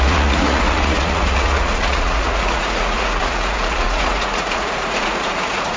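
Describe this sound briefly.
Steady hiss of background noise.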